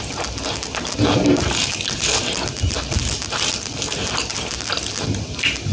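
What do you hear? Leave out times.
Close-miked hand-eating of rice and chicken curry: chewing, with fingers squishing and mixing the rice and curry on a steel plate, heard as many small wet clicks throughout.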